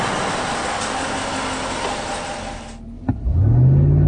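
Road and engine noise of the Ram 1500 pickup fading as it drives past. Then, after a click about three seconds in, its eTorque Hemi V8 heard from inside the cabin, running steadily at low revs.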